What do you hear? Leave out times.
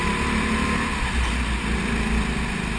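Onboard go-kart engine at racing speed, its pitch rising along the straights and dropping several times as the kart slows for corners.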